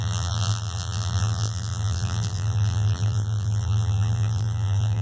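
Steady low hum with a constant hiss, and a few faint ticks and scrapes of a silicone spatula stirring chicken pieces in a nonstick wok.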